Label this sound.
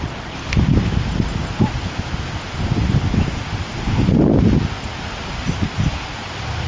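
wind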